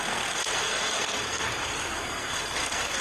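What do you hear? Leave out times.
Street traffic noise.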